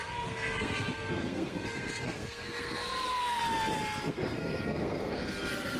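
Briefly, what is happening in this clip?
Radio-controlled electric model airplane in flight, its motor and propeller giving a steady whine.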